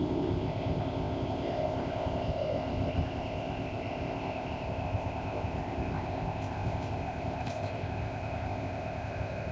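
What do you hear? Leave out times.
Metro train running at speed through a tunnel, heard from inside the carriage: a steady rumble of wheels on rail, with an electric motor whine whose tones slowly shift in pitch.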